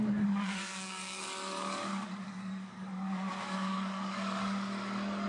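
GT3 race cars' engines running hard at a steady pitch, out of sight beyond the bend. About half a second in comes a burst of hissing tyre squeal lasting over a second.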